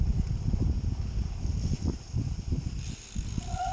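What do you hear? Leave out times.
Wind buffeting the action camera's microphone while a Canyon Grail gravel bike rolls along a leaf-strewn dirt track.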